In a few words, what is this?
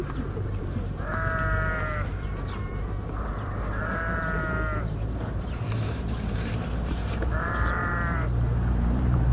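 animal call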